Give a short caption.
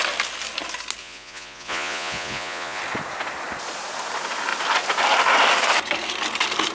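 Mountain bike being ridden hard over dirt and rock: tyres rolling and skidding, the bike rattling, and sharp knocks from rock hits and landings.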